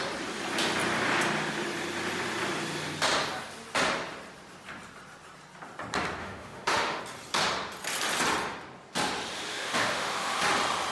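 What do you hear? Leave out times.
Woodworking shop noise: a run of sharp knocks of wooden pieces striking against each other and the bench, several in quick succession, between stretches of steady power-tool noise.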